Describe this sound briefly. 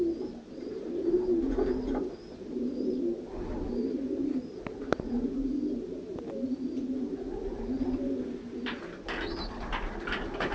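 Young racing pigeons cooing together in a loft, many birds overlapping in a continuous low cooing.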